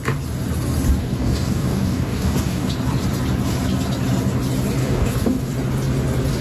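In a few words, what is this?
background noise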